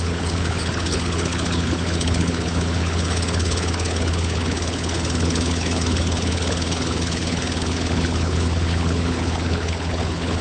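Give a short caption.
G-scale model passenger cars rolling across a trestle: a steady rolling hiss of wheels on track with a low hum underneath.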